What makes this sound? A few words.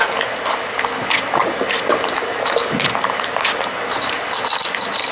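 cat chewing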